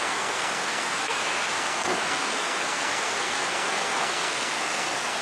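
Mountain river rushing over boulders in white-water rapids, a steady loud roar of water.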